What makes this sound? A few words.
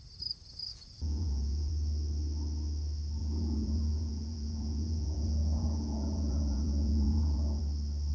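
insect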